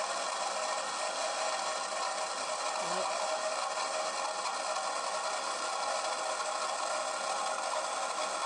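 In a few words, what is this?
model turntable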